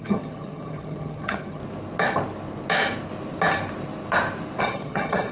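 A spoon stirring flour into a thickening dough in a glass bowl, knocking against the glass in irregular clinks about once or twice a second.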